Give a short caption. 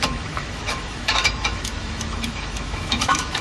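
Ratchet wrench clicking in short uneven runs as it turns a 14 mm bolt in the brake rotor's threaded jacking hole, forcing the stuck rotor off the hub.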